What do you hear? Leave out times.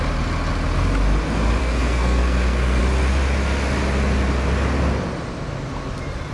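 City bus engine idling with a steady low hum over street traffic noise.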